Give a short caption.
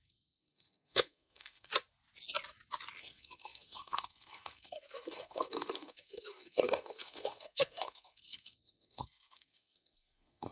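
Glossy slime being squished and stretched by hand, with sticky clicks, crackles and small popping sounds.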